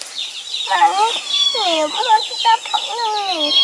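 Chickens clucking: a run of short calls that each fall in pitch, starting about a second in, over steady high chirping.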